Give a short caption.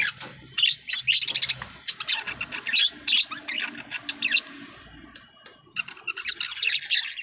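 Several budgerigars chirping and chattering in quick bursts of high notes, with short pauses between bursts.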